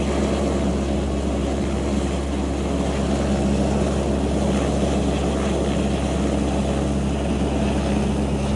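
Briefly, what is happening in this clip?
Helicopter hovering low overhead while carrying an underslung load on a long line, its rotor and engine sound running steadily.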